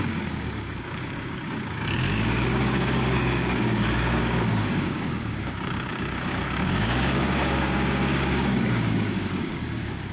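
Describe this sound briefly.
Kubota L5018 tractor's diesel engine running while it pulls a rotary tiller through paddy mud.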